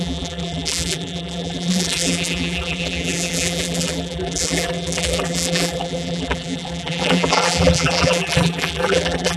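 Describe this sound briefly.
Kitchen knife slicing green onion held in the hand, a string of short crisp cuts.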